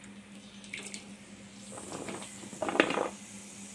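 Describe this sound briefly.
Raw potato sticks slipped into hot oil in an iron kadai, with a few short splashes and a light sizzle starting to rise.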